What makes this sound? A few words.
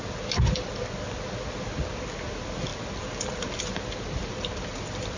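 cat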